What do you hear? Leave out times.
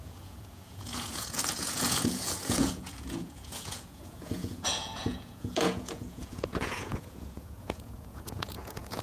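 Plastic mailer packaging crinkling and rustling as a paperback book is lifted and handled, with several sharp knocks as the book and highlighters are set down on the table.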